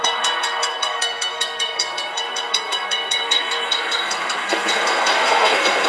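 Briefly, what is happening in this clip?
Dutch level-crossing warning bells ringing rapidly and evenly while an NS Sprinter electric train passes.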